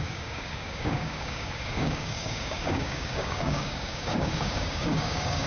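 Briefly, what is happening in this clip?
Steam locomotive 75 1118 getting under way: regular exhaust chuffs that come quicker and louder, over a steady hiss of escaping steam.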